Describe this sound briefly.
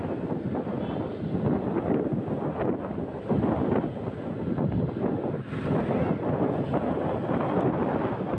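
Wind buffeting the microphone of a moving motorcycle, a steady rushing with frequent gusts, over the motorcycle's engine and road noise.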